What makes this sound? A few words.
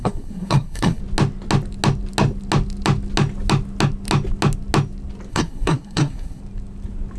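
hammer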